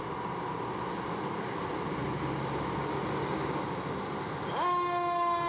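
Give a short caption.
Fire ladder truck responding with its siren going.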